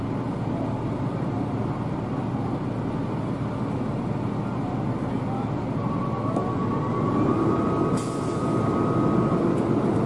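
Steady engine rumble from idling fire apparatus, with a short sharp hiss of air about two-thirds of the way through.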